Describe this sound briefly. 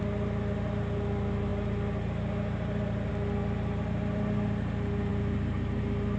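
Steady machine hum, several even tones held over a low noise, with a few faint clicks.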